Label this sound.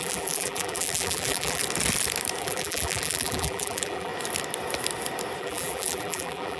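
plastic bag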